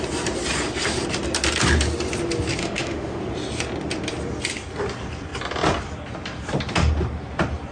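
Irregular clicks and knocks of a Fractal Torrent Nano PC case's front grille panel being handled and pulled off by hand, the loudest about two seconds in and about seven seconds in, over a faint steady hum.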